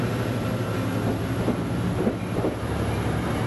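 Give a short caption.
Trinity Railway Express commuter train arriving at a platform.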